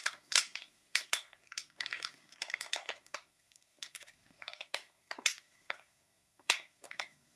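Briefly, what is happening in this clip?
Plastic snack wrapper crinkling as it is handled, in short irregular crackly bursts.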